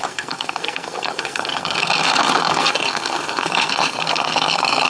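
A child's small bicycle with training wheels rolling over rough asphalt, giving a fast, irregular clatter of little clicks and rattles.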